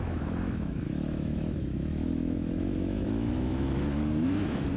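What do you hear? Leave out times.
Motocross bike engines revving up and down again and again, pitch climbing and dropping with throttle and gear changes.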